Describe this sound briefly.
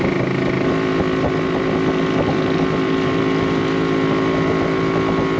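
Tuk-tuk engine running steadily as it drives along.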